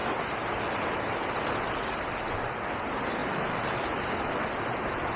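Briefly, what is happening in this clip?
Steady rush of water pouring over a river weir into the pool below.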